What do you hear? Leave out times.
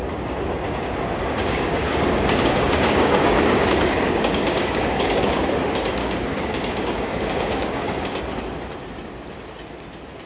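Vintage R33/R36 "Redbird" New York subway train passing on an elevated track, its wheels clattering over the rail joints.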